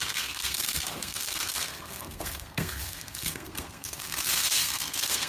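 Diamond painting canvas and its plastic cover film crinkling and rustling as it is handled and smoothed flat by hand, with one sharp tick a little under three seconds in and louder rustling near the end.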